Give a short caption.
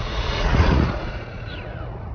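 Carisma M48S 1/8-scale electric RC rally car running on asphalt.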